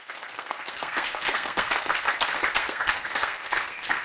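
Audience applauding, swelling over the first second.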